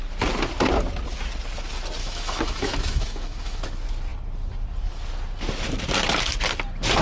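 Trash being rummaged through inside a dumpster: plastic bags rustling and objects knocking and clattering in a few scattered hits, coming thick and fast near the end.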